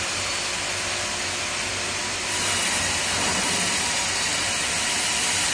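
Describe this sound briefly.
Fimaksan FI.120 tandem band sawmill and its log carriage running: steady loud machine noise.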